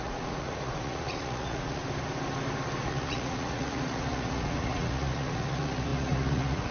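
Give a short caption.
G-class diesel locomotive G532 approaching at the head of a freight train, its engine drone growing steadily louder, with a thin steady whine that strengthens as it nears.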